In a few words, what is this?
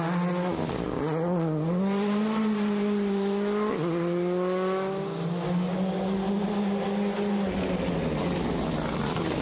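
rally car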